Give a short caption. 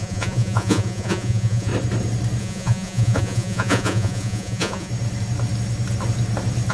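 Steady low motor hum of a washing machine running, with a spatula scraping and tapping in a non-stick pan as garlic and vegetables are stirred in oil.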